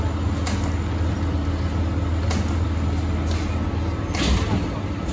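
Steady low mechanical hum with a few faint clicks.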